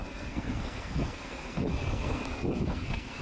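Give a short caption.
Mountain bike rolling fast down a dirt forest trail: a steady rumble of knobby tyres on dirt and roots with irregular knocks and rattles from the bike, and wind buffeting the camera microphone.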